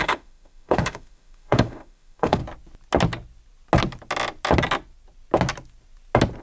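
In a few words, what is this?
knock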